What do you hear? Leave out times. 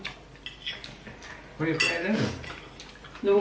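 Light clinks of cutlery against plates during a meal at a table, in between a few short bursts of Thai speech, which are the loudest sounds.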